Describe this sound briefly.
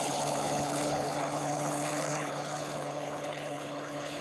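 OS 40 VRM 6.5cc two-stroke glow engine with a tuned pipe in an RC hydroplane, running with its pitch rising and falling several times as the throttle is opened and closed.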